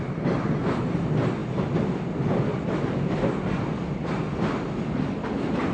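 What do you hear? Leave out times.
CN local freight train crossing a steel truss bridge.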